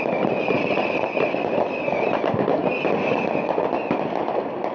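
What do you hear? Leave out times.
Fireworks and firecrackers going off without a break: a dense, rapid run of bangs, pops and crackles.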